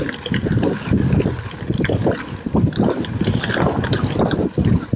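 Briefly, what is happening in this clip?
Wind buffeting the action camera's microphone while riding a gravel bike at speed, with the crackle and ticking of the tyres rolling over loose gravel.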